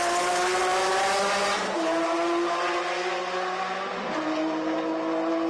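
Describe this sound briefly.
BMW M1 Procar's M88/1 straight-six racing engine accelerating hard, its pitch climbing through the revs and dropping back at each upshift.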